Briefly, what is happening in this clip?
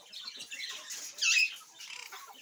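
Alexandrine parakeet calling.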